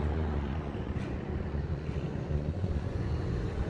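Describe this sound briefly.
Boeing 737 MAX's CFM LEAP-1B jet engines at takeoff thrust, a steady low rumble as the airliner climbs out.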